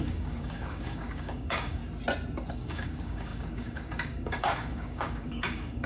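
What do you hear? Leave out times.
Metal fork stirring a dry cornmeal-and-flour batter mix in a metal baking pan, scraping and clicking against the pan in irregular taps, with a few sharper knocks.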